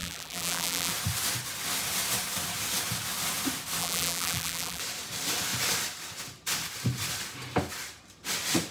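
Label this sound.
plastic bag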